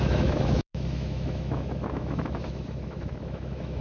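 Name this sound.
boat engine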